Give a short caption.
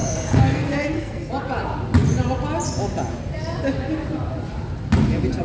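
A basketball bouncing on a gym's wooden floor, with scattered thuds and the voices of players and spectators echoing in the hall.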